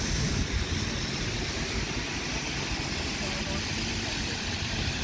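London buses running and moving around a bus station: a steady low engine rumble mixed with traffic noise and an even hiss.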